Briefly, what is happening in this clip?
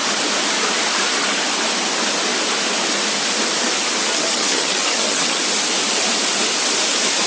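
A waterfall's steady rushing, an even hiss that holds without a break.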